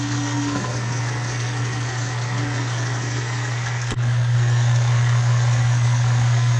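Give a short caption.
Metal lathe running with a steady low hum as it turns a short bar stock part in its chuck.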